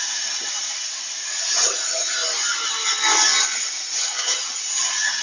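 Homemade chainsaw, an angle grinder driving a chainsaw bar and chain, running at speed and cutting through a log: a high motor whine under the rasp of the chain in the wood. The cut finishes near the end and the sound eases off.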